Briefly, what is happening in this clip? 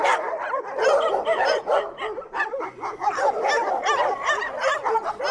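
A large pack of dogs barking all at once in a dense, overlapping chorus.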